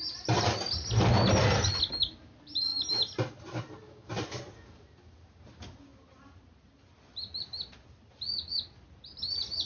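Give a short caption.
Baby chicks peeping in runs of short, high, arching cheeps. A few loud knocks and rustles come in among them.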